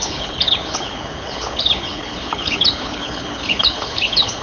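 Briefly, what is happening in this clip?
Outdoor ambience that changes with each cut.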